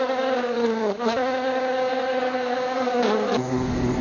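Housefly buzzing in flight: a steady hum that wavers slightly in pitch and dips briefly about a second in. There is a short high hiss about three and a half seconds in.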